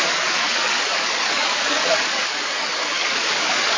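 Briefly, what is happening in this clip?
Steady rain falling on forest foliage, an even unbroken hiss.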